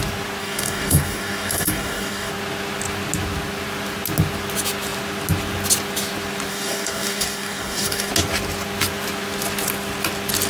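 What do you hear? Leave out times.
Plastic LEGO-compatible bricks being handled and pressed together by hand: irregular sharp clicks, with a handful of louder snaps spread through, over a faint steady hum.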